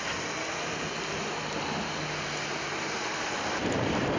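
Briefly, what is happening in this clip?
Emergency vehicles driving across a snowy apron: a steady engine hum and road noise.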